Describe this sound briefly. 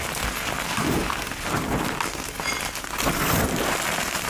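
Gym chalk powder crushed and squeezed by hand.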